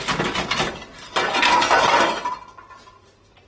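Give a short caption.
Long fire shovel scraping and clanking inside a small steam locomotive's firebox as unburnt coke and clinker are raked out.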